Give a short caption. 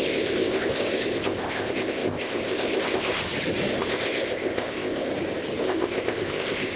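Freight train approaching and passing at speed.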